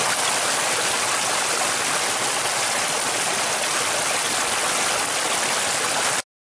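Small rocky stream cascading over stones: a steady rush of water that cuts off abruptly near the end.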